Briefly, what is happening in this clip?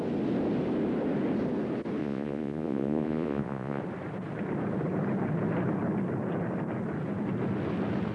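Pyroclastic flow and its surge cloud: a loud, steady low rumble that holds level without breaks.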